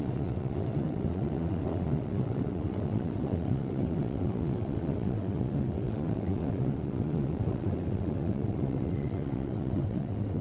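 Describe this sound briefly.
Train running past at close range: a loud, steady noise of wheels on rails with some clatter, even throughout.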